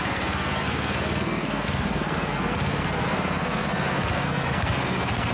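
Single-cylinder engine of a two-wheel walking tractor running with a regular low beat as it pulls a trailer past, getting a little louder toward the end. Heavy rain hisses steadily on a corrugated metal roof and foliage throughout.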